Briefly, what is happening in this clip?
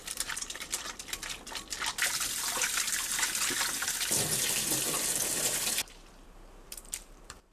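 Water running and dripping, with scattered light clicks and knocks.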